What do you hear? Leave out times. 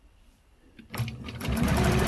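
Quilting machine stitching a ruler-guided line. After a few faint clicks in near silence.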